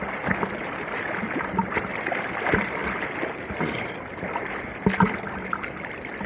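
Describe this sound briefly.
Sea water sloshing and splashing right at a swimmer's action camera held at the surface, with irregular splashes from his swimming strokes.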